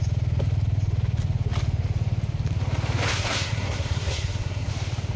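Chainsaw engine idling with a steady low pulsing run. Scattered scrapes and clicks from climbing against the bark sit over it, the loudest about three and a half seconds in.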